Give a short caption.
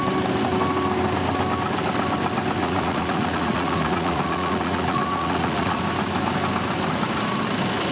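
John Deere W540 tracked combine harvester's engine running steadily as the combine reverses.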